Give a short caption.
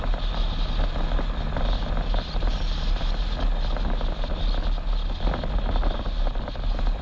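Side-by-side UTV engine running steadily under way on a gravel road, mixed with a low road and wind rumble on the hood-mounted camera.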